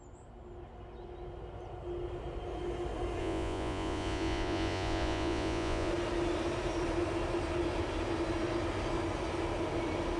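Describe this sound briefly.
Freight train of hopper wagons hauled by a Freightliner Class 66 diesel locomotive passing.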